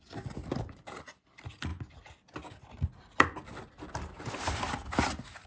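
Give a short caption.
A cardboard product box being handled and opened by hand: irregular scraping, rustling and sharp taps of cardboard flaps, paper and plastic packing, broken by a few short pauses.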